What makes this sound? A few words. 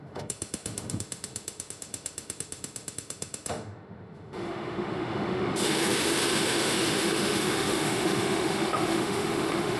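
gas hob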